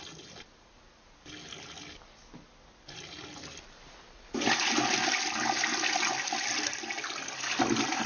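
Three brief bursts of rushing sound, then a toilet flushing loudly for about four seconds, cutting off suddenly.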